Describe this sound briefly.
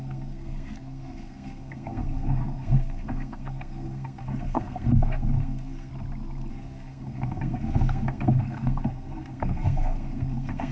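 Sea water slapping and knocking against a fishing kayak's hull, in irregular surges over a steady low hum.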